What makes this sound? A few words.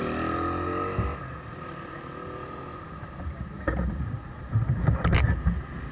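vehicle engine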